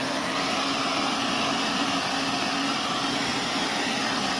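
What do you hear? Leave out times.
Compressed-air spray gun shooting mortar onto a concrete wall: a loud, steady rushing hiss.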